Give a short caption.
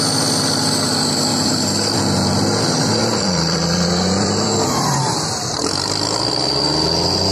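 Trial truck's engine revving hard again and again, its pitch rising and falling as the truck is driven through deep mud.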